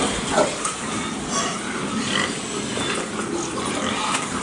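A group of domestic pigs grunting and squealing, many calls overlapping, the loudest a short squeal under half a second in.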